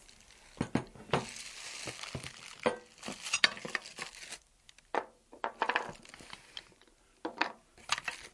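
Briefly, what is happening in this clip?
Metal mobile-base parts and castor wheels being taken out of a cardboard box and set down on a wooden table: repeated clinks and knocks of metal on metal and wood, with plastic wrapping crinkling.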